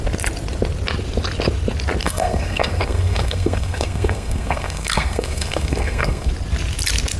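Close-miked eating sounds: chewing a mouthful of soft boiled taro root and fingers working rice on a plate. Many small wet clicks and smacks, the sharpest about two and five seconds in, over a steady low hum.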